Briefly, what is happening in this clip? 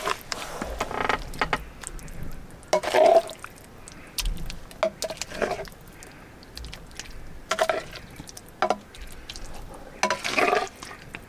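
Metal spoon scraping and knocking against a stainless steel pan as a thick, wet stew is spooned out onto plates, with irregular clinks and soft wet plops of food.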